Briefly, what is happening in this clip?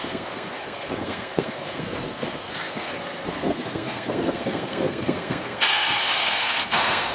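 Steady factory machinery noise.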